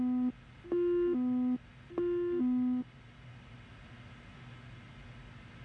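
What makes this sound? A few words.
cockpit alert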